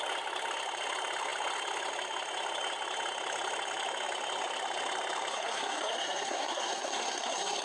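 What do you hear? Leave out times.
DCC sound decoder in a model Class 37 diesel locomotive playing its English Electric engine sound through the model's small speaker, the engine note building with a high whistle above it as the locomotive draws its coaches past.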